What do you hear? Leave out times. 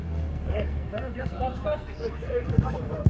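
Players calling out to each other on a small-sided football pitch, with sharp thuds of the ball being kicked now and then.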